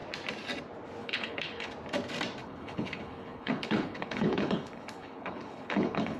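Irregular knocks, scrapes and rubbing as a front splitter is pushed and worked into place against the plastic underside of a car's front bumper, the loudest knocks coming in the second half.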